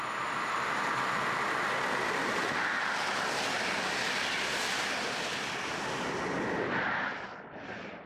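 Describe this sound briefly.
A LEO Express electric multiple unit pulling out of the station.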